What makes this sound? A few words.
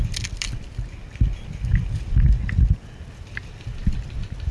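airsoft gun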